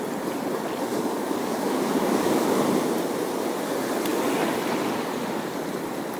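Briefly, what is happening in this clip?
Sea waves washing in with some wind.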